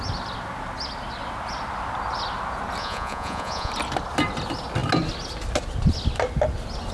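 A bird chirping over and over, about twice a second. In the second half come several sharp clicks and taps from hands handling parts and a cloth in the car's engine bay.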